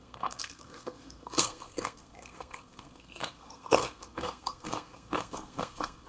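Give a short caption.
Close-miked eating of sauce-glazed grilled whole chicken legs.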